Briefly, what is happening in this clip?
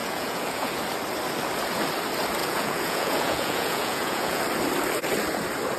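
Rain-swollen creek rushing over rocks, a steady loud rush of water.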